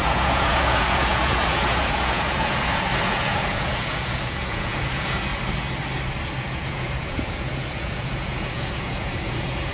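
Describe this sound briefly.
Steady road and tyre noise heard inside the cabin of a first-generation Nissan Leaf electric car cruising at about 60 km/h, with no engine note.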